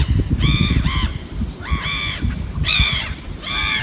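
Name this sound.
birds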